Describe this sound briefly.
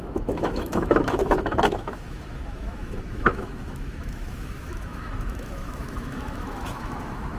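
Street noise heard from a moving bicycle: a steady low rumble of road and traffic.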